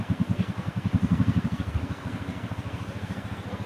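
A small engine starts up a moment in, with a rapid, even low pulsing. It is loudest for about a second, then settles to running steadily.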